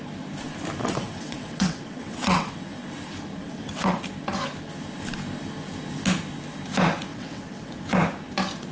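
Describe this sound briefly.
Kitchen knife slicing through watermelon and knocking down onto a plastic cutting board.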